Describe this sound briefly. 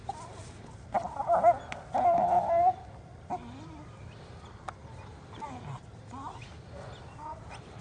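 German shepherd puppy barking in short, loud bursts.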